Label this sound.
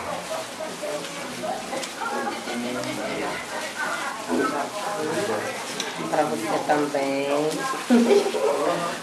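crowd chatter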